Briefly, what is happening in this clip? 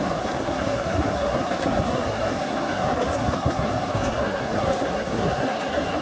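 Metal lathe running while a twist drill held in the tailstock chuck bores into the spinning workpiece: a steady machine hum with constant tones.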